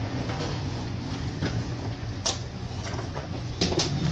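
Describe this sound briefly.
Scattered light clicks and knocks of a CRT television's plastic chassis and circuit board being handled.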